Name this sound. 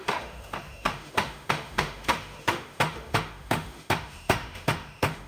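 knife chopping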